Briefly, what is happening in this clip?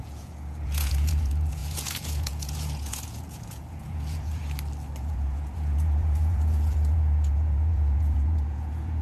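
Footsteps crunching through dry grass and fallen leaves.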